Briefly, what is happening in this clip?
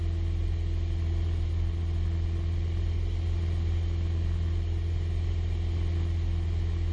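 Cabin drone of a Piper PA-28-161 Warrior II's Lycoming O-320 four-cylinder engine and propeller in flight, heard inside the cockpit. It is a steady, unchanging low hum with a fainter steady higher tone over it.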